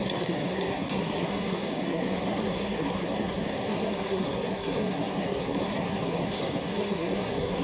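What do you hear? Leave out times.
Light metal clicks and clinks, a handful scattered through, as bolts are fitted into the steel frame and seat tracks of a power seat, over a steady background hum.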